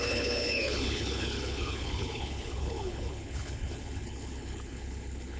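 Portland 1750 psi electric pressure washer's motor running with a steady whine, then shutting off about half a second in, its whine falling in pitch as it spins down over a couple of seconds.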